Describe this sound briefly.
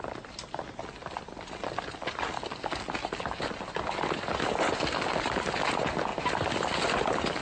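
Footsteps of a large crowd walking on a hard floor: many overlapping steps that grow steadily louder.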